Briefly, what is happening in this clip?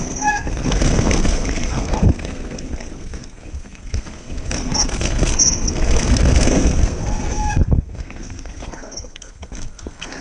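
Mountain bike descending a dirt trail at speed: a steady rushing noise from wind and tyres, with the bike rattling and knocking over bumps.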